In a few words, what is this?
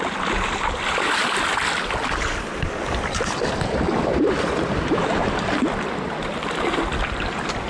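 water splashing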